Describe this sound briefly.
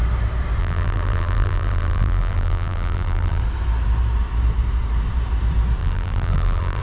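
Steady low rumble of an Indian Railways sleeper coach on the move, heard from inside the compartment.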